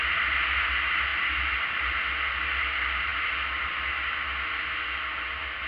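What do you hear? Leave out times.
Arctic Cat ZRT 600 snowmobile's three-cylinder two-stroke engine running at speed across snow, its pitch wavering.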